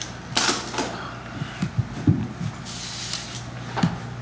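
Pause in a meeting room: a steady low hum with a few brief rustles and soft knocks, like small handling movements of papers or chairs.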